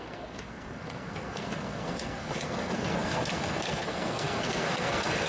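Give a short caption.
Miniature ride-on railway train rolling along the track.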